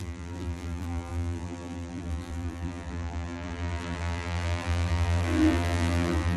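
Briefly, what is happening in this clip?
Steady road traffic rumble.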